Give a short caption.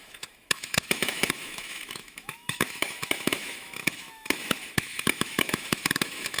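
Consumer fireworks finale: multi-shot cakes and mortar tubes launching and bursting.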